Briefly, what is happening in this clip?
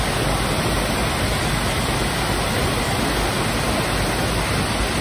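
Steady rush of water spilling over a dam's spillway and churning in the river below.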